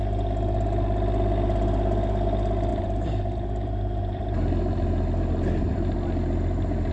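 Onan 8000-watt Quiet Diesel RV generator running steadily on a bench test after its rebuild, a pretty quiet, even hum. The tone of the hum shifts slightly about four and a half seconds in.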